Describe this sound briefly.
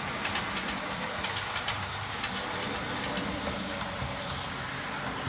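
HO-scale model freight train running on its track, pulled by an Alco S2 diesel: a steady rolling rattle with many rapid little clicks from the wheels on the rails.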